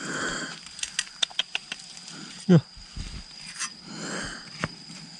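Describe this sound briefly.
A turtle hissing in breathy puffs a couple of times as it is handled, with sharp clicks and knocks from the handling in between.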